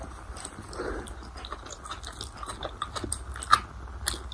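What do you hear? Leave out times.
Close-miked chewing of asparagus curry and paratha: soft crunches and wet mouth clicks.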